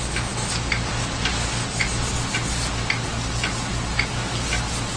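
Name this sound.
ticking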